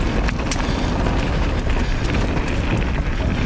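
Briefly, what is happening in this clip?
Mountain bike rolling down a dirt flow trail: a steady rumble of wind on the camera microphone under the hiss of knobby tyres on dirt, with frequent sharp clicks and rattles from the bike over bumps.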